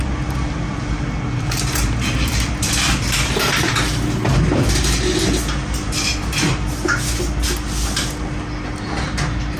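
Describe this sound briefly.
Repair tools and phone parts being handled: a run of small clicks, taps and scrapes.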